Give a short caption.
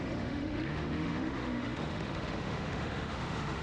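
Kawasaki KX450F single-cylinder four-stroke supermoto engine running hard under race acceleration, its pitch climbing and dropping again and again as the rider shifts gears and rolls off for corners.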